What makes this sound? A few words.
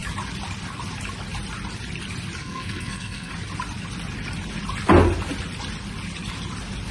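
running water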